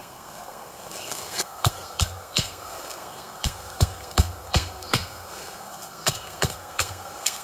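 Wood being chopped: sharp, loud strikes about three a second, in runs of three, five and three with short pauses between, starting about one and a half seconds in, then two fainter strikes near the end.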